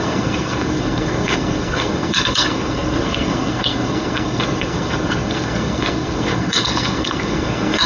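Metal fork clicking and scraping against a ceramic plate as food is cut and scooped, a handful of short sharp clicks, the loudest a quick cluster about two and a half seconds in, with soft chewing between.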